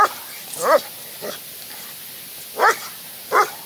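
German shepherd barking on a chain at her territory: two sharp barks close together at the start, a fainter one, then two more near the end.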